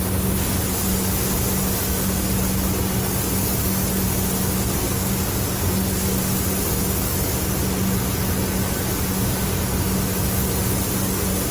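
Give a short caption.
Steady rush of air in an automotive paint spray booth, with a constant low hum from the booth's ventilation fans, while a gravity-feed spray gun lays on clear coat.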